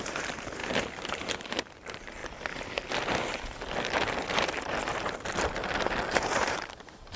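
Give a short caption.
Soil pouring from a crinkling plastic bag into a stone planter, a steady rustling hiss with small clicks.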